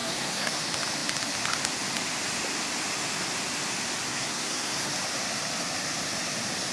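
Steady rushing of a swollen, flooded river running fast over rapids.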